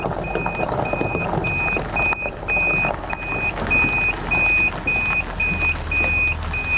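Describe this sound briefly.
Mercedes-Benz Actros SLT heavy-haul truck with a Goldhofer low-loader reversing.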